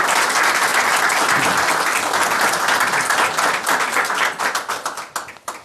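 Audience applauding, the clapping thinning to a few scattered claps and dying away near the end.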